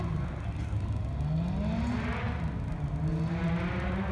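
Race car engine climbing the hill out of sight, pulling hard: its pitch rises about one and a half seconds in, levels off after a gear change, and rises again near the end.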